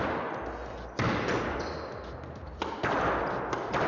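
Squash rally: sharp smacks of the ball off racket and court walls, four or five about a second apart, each ringing out in the echo of the court.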